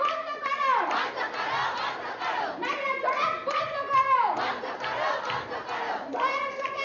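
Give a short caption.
A crowd of women chanting protest slogans, led through a handheld microphone, with hand clapping. The chant comes in repeated phrases, each ending on a falling pitch.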